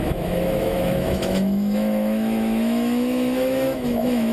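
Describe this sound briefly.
Honda CRX's B18 four-cylinder engine on individual throttle bodies, heard from inside the stripped cabin, revving up and down through the gears at track pace. The engine note climbs, drops sharply at each gear change, and sags under braking, several times over.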